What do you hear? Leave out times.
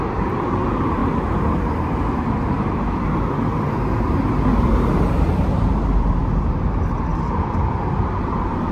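City street traffic.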